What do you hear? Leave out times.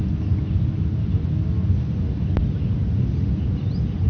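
Outdoor ambience: a steady high-pitched insect whine over a low rumble of wind or handling noise.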